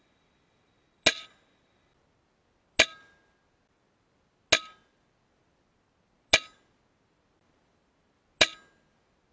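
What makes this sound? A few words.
air rifle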